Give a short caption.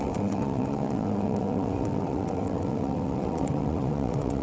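Inside a 2010 30-foot Gillig BRT transit bus: the bus's engine and drivetrain run with a steady low drone as it drives slowly.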